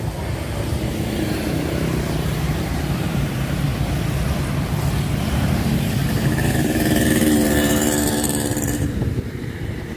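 Road traffic: a steady engine rumble throughout, with a motorcycle passing close about six and a half to eight and a half seconds in, its engine note rising in loudness and then fading.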